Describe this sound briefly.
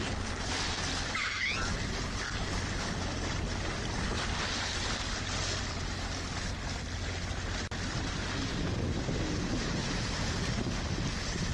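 Wind rumbling on the microphone over a steady wash of water along the hull of a sailboat under way.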